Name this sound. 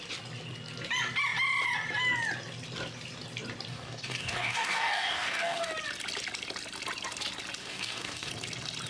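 rooster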